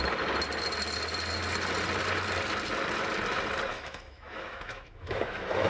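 Nutri-Grain breakfast cereal poured from its box into a bowl, a dense steady rattle of dry pieces for about four seconds. A second short pour follows near the end.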